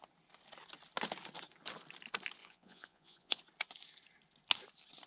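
Dry sticks and twigs being handled and broken by hand: crunching and crackling, then a few sharp snapping cracks in the second half.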